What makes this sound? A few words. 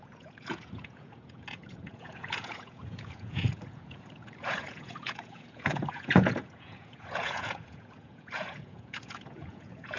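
waves on boat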